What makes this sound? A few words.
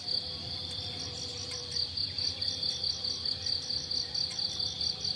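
insect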